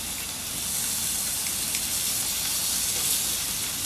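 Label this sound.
sizzling meat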